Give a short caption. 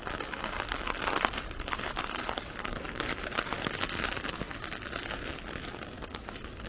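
Steady rain falling, heard as a dense haze of fine drop ticks.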